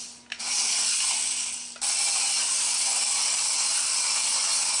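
Adventure Force Nano Racer Jeep Gladiator's tiny electric motor and gears whirring at a high pitch as the palm-sized RC truck drives and spins. There is a short run, a brief let-off, then a longer steady run from about two seconds in that cuts off suddenly near the end.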